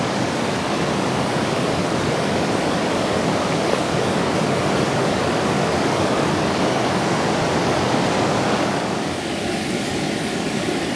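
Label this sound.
river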